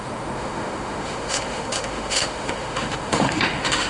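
Scissors snipping through clear plastic film in a few short, crisp cuts. The loudest comes about halfway through, and several quick snips follow near the end.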